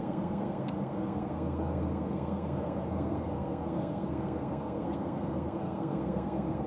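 Steady low outdoor rumble, like distant traffic, with a faint thin high tone throughout and a single sharp tick about half a second in.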